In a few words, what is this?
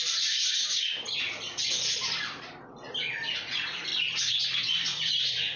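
budgerigar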